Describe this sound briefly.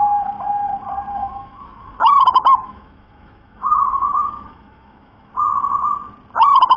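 Zebra dove (perkutut) cooing.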